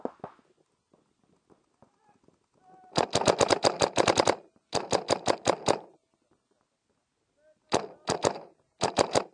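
Dye DM11 paintball marker firing rapid strings of shots, several a second: a long string with a short break, then two quick strings of three near the end.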